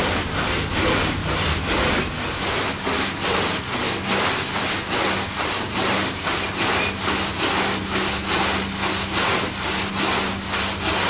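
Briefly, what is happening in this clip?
Stiff-bristled push brush scrubbing a wet, soapy rug in rapid back-and-forth strokes, a steady scratchy rubbing.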